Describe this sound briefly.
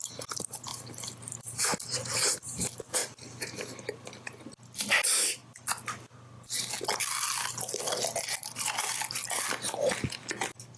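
Close-miked wet chewing and biting of candy, with many sharp sticky clicks and smacks of the mouth, broken by brief pauses.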